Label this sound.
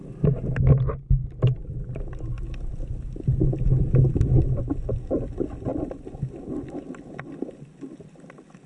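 air bubbles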